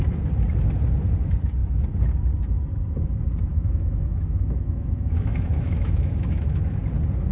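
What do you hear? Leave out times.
Strong wind buffeting the microphone in a heavy, gusting low rumble, with a faint steady machine hum underneath.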